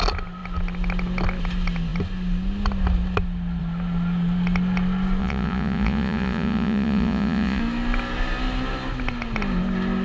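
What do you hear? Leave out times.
Engine of a stripped-out track car heard from inside the cabin, running hard under load.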